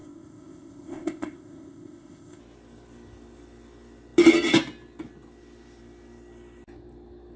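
Stainless steel pot lid clattering against a metal pot: a couple of light clinks about half a second in, then one loud clang about four seconds in, with a faint steady hum underneath.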